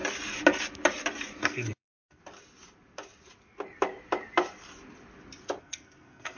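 Metal spatulas chopping and scraping on the chilled steel plate of a rolled ice cream machine, working the cream as it freezes: a quick run of sharp clicks and scrapes for about two seconds. After a sudden cut to silence, quieter scattered ticks and taps follow.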